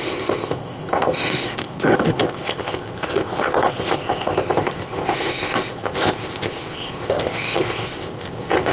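Scattered plastic clicks, taps and rustling from gloved hands working a park light bulb socket back into its headlight housing behind the wheel-well liner.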